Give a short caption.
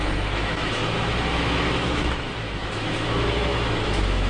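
Scania N310UA city bus heard from inside the cabin while under way: the diesel engine drones, with its note stepping up and down several times as the bus changes speed, over steady road noise.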